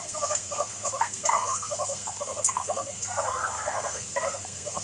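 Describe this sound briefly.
A herd of guinea pigs squeaking and chattering at once.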